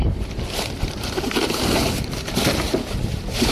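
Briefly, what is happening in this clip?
Plastic bags of ice being shoved and rearranged in a cooler: crinkling plastic and crunching ice in a run of uneven rustles.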